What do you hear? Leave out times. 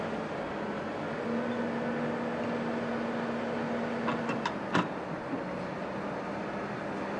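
Diesel engine of a Junttan PM25 piling rig running steadily, its pitch stepping up and down several times.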